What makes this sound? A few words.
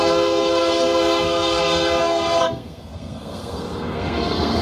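train horn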